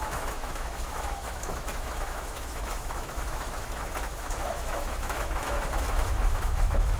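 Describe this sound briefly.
Steady rain falling, with many scattered drops ticking.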